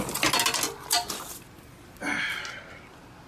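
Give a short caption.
Hands handling small hard objects.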